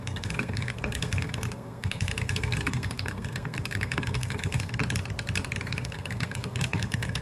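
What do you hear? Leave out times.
Fast, continuous typing on a custom mechanical keyboard: lubed, filmed Gateron Ink Black linear switches in a full brass plate, struck through cherry-profile keycaps.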